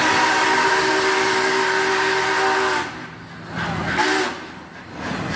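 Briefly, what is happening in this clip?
Union Pacific 844's steam whistle sounding a chord of several notes from the head of the train.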